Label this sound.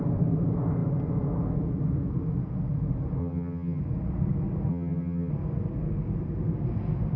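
jet airliner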